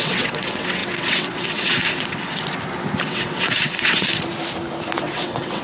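Soft rustling and crackling of grass brushed close to the microphone, with one sharp click about halfway through and a faint steady hum underneath.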